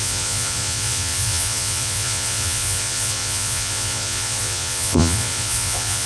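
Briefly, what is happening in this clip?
Minced pork and garlic frying in a steel wok: a steady sizzle over a low hum.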